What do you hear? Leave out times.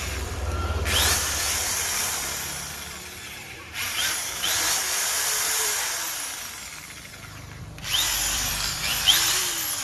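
Electric drill run in a series of short trigger pulls, the motor whine rising as it spins up and falling as it slows.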